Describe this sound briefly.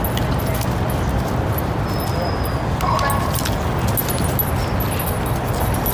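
Dog collar tags jingling faintly as the dogs move about, over a steady low background rumble.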